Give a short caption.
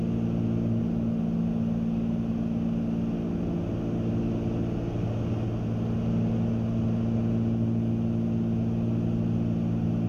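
Cessna 310Q twin-engine cabin in cruise: the two piston engines and propellers droning steadily.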